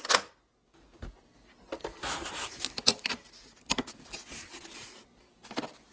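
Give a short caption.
Handling noises: scattered clicks, light knocks and rustling as equipment and fittings are handled by hand.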